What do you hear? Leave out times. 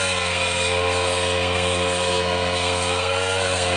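Backpack brush cutter engine running steadily at high speed while its blade cuts through thick grass, the pitch wavering briefly a few times as the blade bites into clumps.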